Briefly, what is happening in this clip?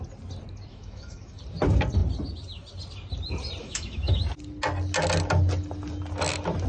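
The forcing screw of a ball joint press, clamped in a bench vise, being turned in short strokes with a wrench to press a piston pin out of a connecting rod.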